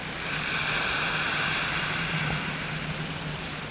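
Seaside ambience: small waves washing on a pebble beach and wind on the microphone, over a low steady hum.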